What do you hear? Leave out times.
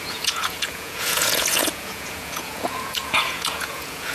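A person slurping sour-soup broth straight from the rim of a bowl in a series of short, noisy sips with pauses between.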